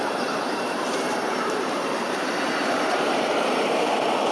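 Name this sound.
vehicle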